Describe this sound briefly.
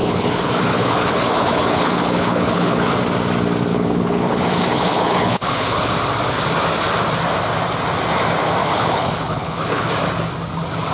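Wind buffeting the microphone and waves washing at the water's edge.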